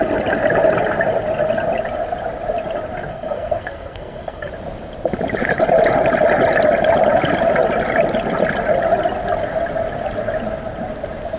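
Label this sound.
scuba regulator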